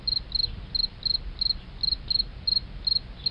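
A cricket chirping at a steady pace, about three short high chirps a second, over a faint low hum.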